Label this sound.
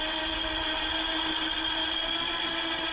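winch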